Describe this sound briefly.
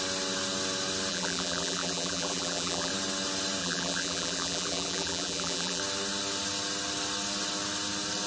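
Compressed air hissing from a blow gun, with an apple spinning in the jet.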